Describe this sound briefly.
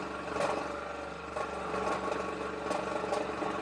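Scroll saw running, its fine reciprocating blade cutting a wooden board that is fed by hand.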